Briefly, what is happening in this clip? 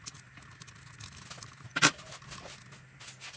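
Small clicks and scrapes of a hex key working the screws in the top of a Turin DF64P coffee grinder's burr housing.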